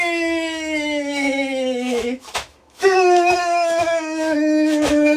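A voice holding two long wailing notes, each about two and a half seconds and sinking slowly in pitch, with a short break between them.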